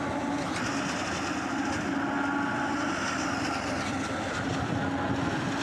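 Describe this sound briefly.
Massey Ferguson 385 tractor's four-cylinder diesel engine running steadily under load, driving a front-mounted silage harvester that cuts and chops standing maize.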